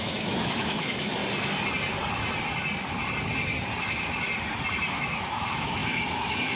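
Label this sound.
passenger train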